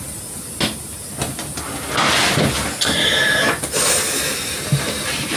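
Handling noise as the recording phone is picked up and moved: a few sharp knocks, the loudest about two seconds in, then a couple of seconds of rustling and rubbing.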